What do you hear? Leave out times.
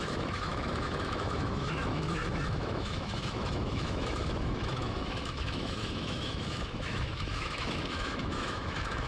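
Wind buffeting the microphone and tyre rumble on dirt from an electric pit bike riding at speed, a steady rush with no engine note.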